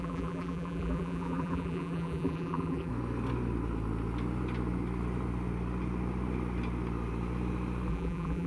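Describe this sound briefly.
JCB backhoe loader's diesel engine working under load as it pushes and scoops soil, its pitch rising and falling with the throttle.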